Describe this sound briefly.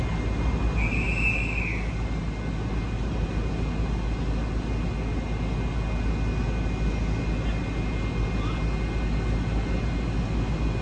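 Great Western Railway Hitachi Intercity Express train standing at the platform with its engines running: a steady low rumble and hum.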